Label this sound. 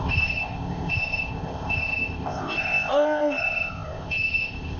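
track loader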